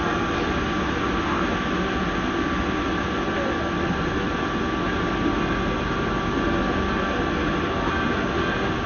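Steady hum inside a Singapore MRT train carriage standing still: the car's air conditioning and electrical equipment, with a low rumble and a few faint, steady high tones.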